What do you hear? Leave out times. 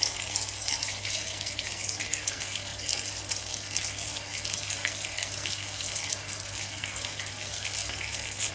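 Homemade tiered tabletop water fountain running: thin streams of water trickling and splashing steadily from bowl to bowl into the basin, fed by a small submersible pump. A low steady hum sits underneath.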